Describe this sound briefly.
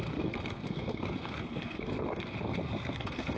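Wind buffeting the microphone of a camera on a bicycle riding at about 24 km/h, with tyre and path rumble beneath it, in uneven gusts.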